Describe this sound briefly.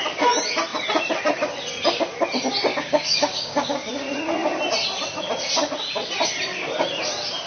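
Chickens clucking, a busy run of short calls with no real pause.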